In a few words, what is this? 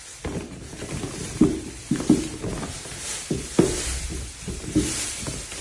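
cats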